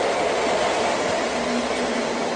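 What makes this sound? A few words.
train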